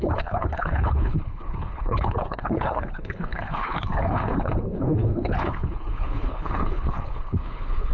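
Water sloshing and splashing around a boat at sea, with uneven buffeting noise throughout.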